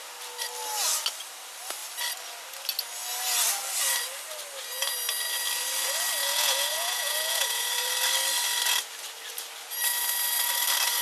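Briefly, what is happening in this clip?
Hand-cranked bead roller pressing a bead into 3-inch steel exhaust tubing: the steel tube squeals as it turns through the rollers, a sustained high squeal with wavering, gliding squeaks and a few sharp clicks.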